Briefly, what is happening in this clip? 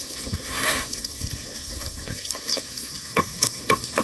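Cleaver chopping banana stem on a wooden chopping block.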